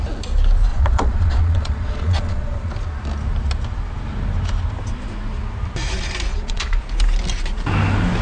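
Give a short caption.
Scattered clicks, knocks and rattles of plastic dashboard trim and loose wiring being handled, over a steady low rumble.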